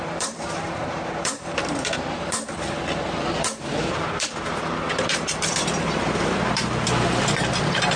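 Hammer blows on a flat steel bar held in a bending jig, sharp metallic strikes roughly once a second with a quick flurry in the middle. A steady low hum runs underneath and grows louder near the end.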